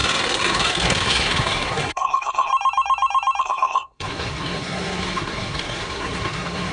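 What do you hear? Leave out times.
Smartphone ringing for an incoming call with a trilling, bell-like ringtone.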